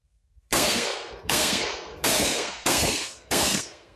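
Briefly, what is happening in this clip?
A shot-timer start beep.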